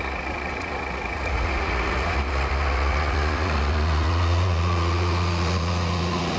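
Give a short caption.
Sheffield Supertram tram pulling away from a stop.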